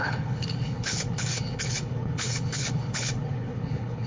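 Aerosol spray can of clear coat sprayed in about six short bursts, a second to three and a half seconds in, over the steady hum of the spray booth's exhaust fan.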